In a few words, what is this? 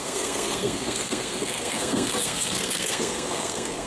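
cardboard box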